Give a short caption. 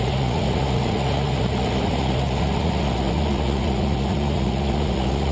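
Cessna 150's four-cylinder aircraft engine and propeller running with a steady drone.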